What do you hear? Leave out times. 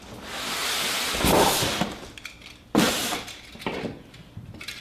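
Utility knife slicing through a corrugated cardboard box along its cut line, in scraping strokes mixed with knocks and rustles of the box being handled.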